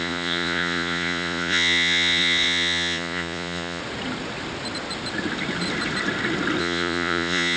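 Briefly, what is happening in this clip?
Scuba diver breathing through a regulator underwater.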